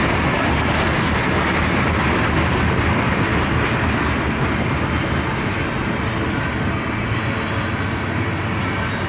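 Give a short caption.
Long BNSF covered-hopper freight train rolling past, its wheels clicking over the rail joints.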